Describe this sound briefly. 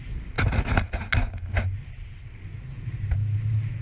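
Wind buffeting an action camera's microphone as a snowboard runs through powder snow, a steady low rumble.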